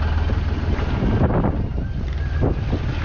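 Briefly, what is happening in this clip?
A fishing boat's engine idling steadily under wind noise on the microphone.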